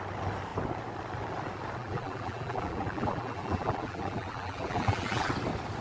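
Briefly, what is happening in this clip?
Road noise from a moving vehicle: a steady rush of wind on the microphone over engine and tyre noise.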